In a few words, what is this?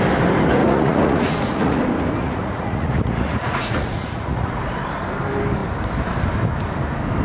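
traffic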